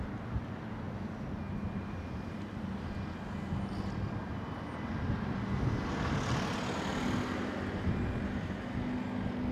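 Steady low engine drone with several fixed hum tones from a berthed vehicle ferry's engines. A rushing noise swells and fades about five and a half to seven and a half seconds in.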